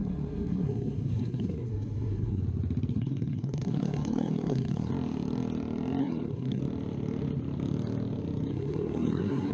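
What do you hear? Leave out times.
Kawasaki Z125's 125cc single-cylinder engine running at low speed through a rocky creek crossing, its pitch rising and falling with short throttle blips.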